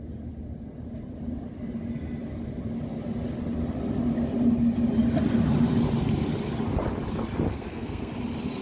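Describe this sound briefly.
HŽ class 7122 (Swedish Y1) diesel-hydraulic railcar arriving.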